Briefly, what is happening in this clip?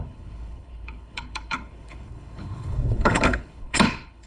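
Steel mower blade clicking and scraping against the metal cone of an Oregon 42-047 blade balancer as it is lifted off and set back on while being checked for balance. Scattered light metal ticks.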